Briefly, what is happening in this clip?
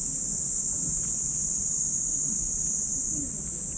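A steady high drone of cicadas.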